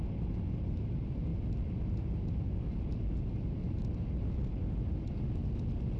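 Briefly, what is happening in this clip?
Taiwan High Speed Rail train at high speed, heard inside the passenger cabin: a steady low running rumble with a faint hum.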